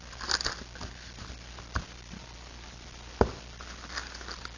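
Handling of a trading-card binder's plastic sleeve pages: a short crinkle of plastic about half a second in, a light tap near two seconds, a sharper knock about three and a half seconds in, then a few faint ticks. A low steady hum runs underneath.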